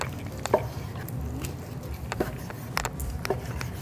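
Kitchen knife slicing cooked beef shank into thin slices on a wooden cutting board. The blade makes short, irregular knocks against the board.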